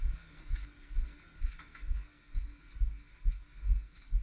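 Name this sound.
footsteps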